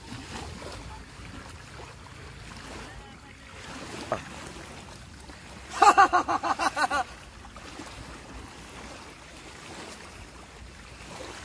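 Steady wind and lapping water at a lake's edge where a person is wading. About five and a half seconds in, a loud, fast string of about nine pitched, voice-like pulses, like a laugh, lasts just over a second, and a single short knock comes shortly before it.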